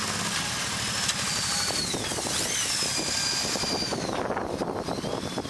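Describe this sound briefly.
Tracked hydraulic excavator working rubble: its diesel engine runs steadily under load, with scattered clanks and scrapes from the bucket on stone and debris.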